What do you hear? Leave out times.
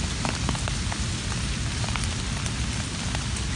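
Steady light rain pattering on leaves and ground.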